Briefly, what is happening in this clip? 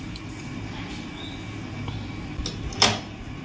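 Scattered metal clicks and clinks as a sewing machine's shuttle (rotary hook) assembly is handled and fitted back into place.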